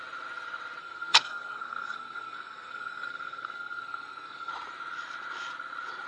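Yamaha V Star 650 V-twin engine idling, heard faintly and muffled beneath a steady high-pitched whine. A single sharp click stands out about a second in.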